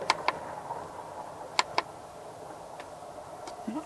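Two quick pairs of small plastic clicks, about a second and a half apart, from a finger pressing the buttons on a solar charge controller's remote meter.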